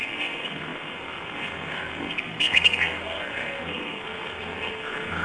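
Outdoor garden ambience: small birds chirping now and then, with a small cluster of chirps about halfway through, over a steady background hiss. A faint held whistle-like tone runs through the second half.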